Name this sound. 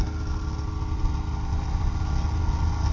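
snowmobile engine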